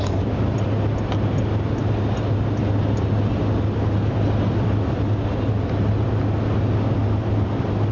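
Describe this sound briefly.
Steady low hum and rumble of a vehicle in motion, unchanging throughout.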